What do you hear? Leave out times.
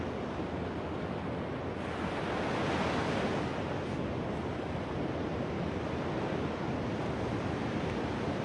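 Small surf waves breaking and washing up a sandy beach: a steady rush of water.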